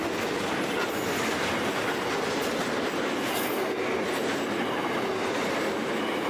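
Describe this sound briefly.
Wagons of a long steel and container freight train rolling past close by: a steady, unbroken rumble of steel wheels on the rails.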